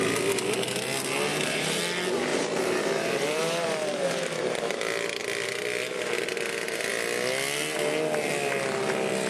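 Racing lawnmower's engine running hard, its pitch climbing and dropping twice as the throttle is worked, about a third of the way in and again near the end.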